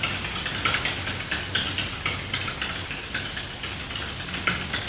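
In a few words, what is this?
hamster wheel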